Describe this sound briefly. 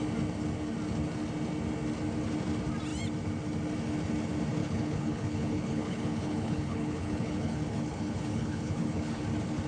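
Twin 250 hp Yamaha outboard engines of a wooden speedboat running at steady cruising speed: a continuous drone that holds one pitch throughout, over a hiss of rushing noise.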